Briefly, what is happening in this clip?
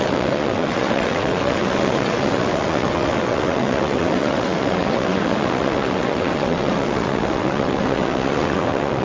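Surf and choppy water rushing, with wind on the microphone and the low, steady drone of boat engines underneath.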